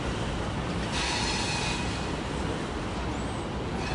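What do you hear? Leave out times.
Freight cars (tank cars and covered hoppers) rolling over a steel trestle: a steady rumble of wheels on rail, broken by a few brief wheel squeals.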